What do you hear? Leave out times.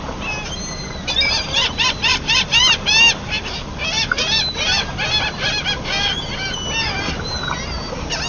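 Birds calling on and off, short high calls.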